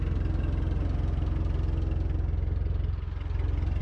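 1947 Ford 8N tractor's four-cylinder engine idling steadily with even firing pulses, briefly dipping a little about three seconds in.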